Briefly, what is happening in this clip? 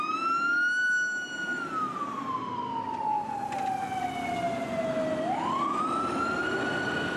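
Pierce fire engine's siren on wail: each cycle climbs quickly to a high held note.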